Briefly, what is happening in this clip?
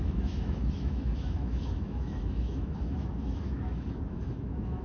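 Freight cars of a CSX mixed manifest train rolling past: a steady low rumble with faint clicking from the wheels.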